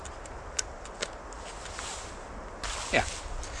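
A trail camera being strapped to a tree trunk: several small sharp clicks and ticks from the strap buckle and camera housing in the first second or so, over a low steady rumble.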